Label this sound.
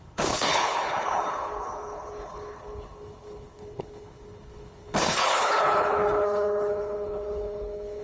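gunshot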